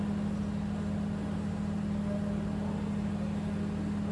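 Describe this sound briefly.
A steady, unchanging low machine hum.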